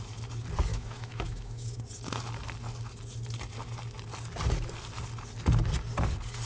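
Hands crushing and squeezing handfuls of powdery reformed gym chalk: soft crumbling and crunching, with a few dull thuds, the loudest about five and a half seconds in, over a steady low hum.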